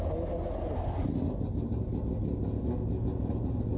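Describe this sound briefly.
LMP3 prototype race cars' V8 engines running and revving in the pit lane, the engine note repeatedly rising and falling.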